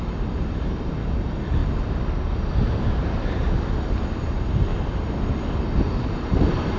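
Steady low rumble of outdoor street noise with wind buffeting the microphone, with a few small bumps.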